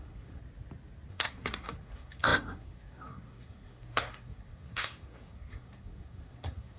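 A handful of short, sharp clicks and rustles at irregular intervals as a new power adapter and its wrapped cable are handled and their protective wrapping is peeled off by hand.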